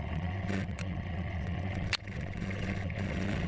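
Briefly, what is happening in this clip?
Kart cross off-road buggy engine running under way, heard from on board.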